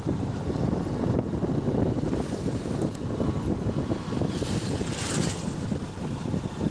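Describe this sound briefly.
Road noise ridden through on a moving motorbike: a dense, irregular rumble of engine and wind, with a few brief hissy swells as traffic goes by.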